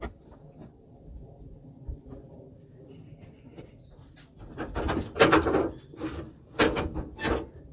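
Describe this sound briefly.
Metal side panel of a John Deere skid steer being handled and worked on by hand: scattered knocks and scrapes.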